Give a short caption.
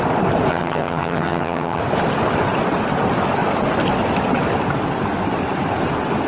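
Rushing river rapids.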